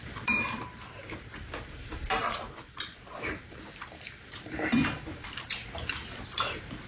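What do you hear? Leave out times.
Eating at a table: spoons and chopsticks clink and scrape against bowls and a metal tray, with the mouth sounds of chewing and slurping.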